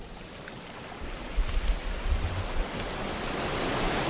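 Small waves washing up on a sandy beach, a steady hiss of surf that grows louder, with wind buffeting the microphone in low rumbles.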